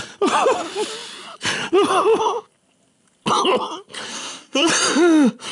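Uncontrollable wheezing laughter from men trying to stifle it: repeated bursts of pitched 'ha' sounds with breathy gasps between them, and a brief pause in the middle before the laughing starts up again.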